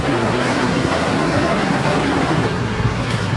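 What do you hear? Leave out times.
Sea surf breaking on a sandy beach, a steady rush of waves, with wind on the microphone.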